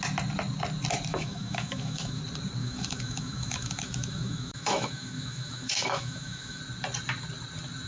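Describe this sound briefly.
Budgerigar pecking and moving about inside a cut plastic bottle.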